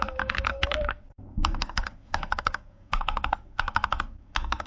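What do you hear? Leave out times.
Typing on a modded KEMOVE K68 mechanical keyboard with Feker Matcha switches on Lumia springs, modded stabilizers and a tape mod.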